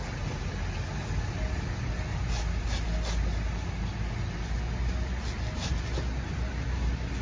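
Low rumble of a motor vehicle engine running close by, heaviest through the middle. Over it come a few sharp knocks as a cleaver chops into the husk of a young green coconut.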